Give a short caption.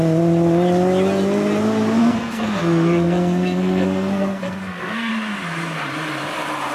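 Renault Clio III RS Group N rally car's 2.0-litre four-cylinder engine accelerating hard.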